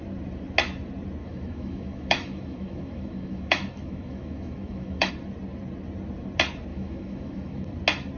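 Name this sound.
metronome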